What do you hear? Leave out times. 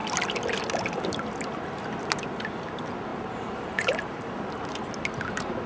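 Shallow, fast-flowing small river rushing steadily, with scattered splashes and drips ticking through the flow.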